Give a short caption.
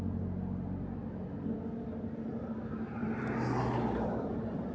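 Cars driving past on a city road.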